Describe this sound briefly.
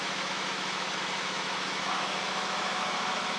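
Early-2000s White Cub Cadet garden tractor's engine running steadily, its pitch slowly rising and falling as the freshly refilled Hydro-Gear hydrostatic transmission is worked to purge air from the oil.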